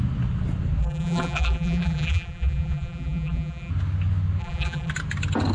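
A steady low mechanical hum of an engine or motor running nearby, with a few light clicks and a sharper knock near the end.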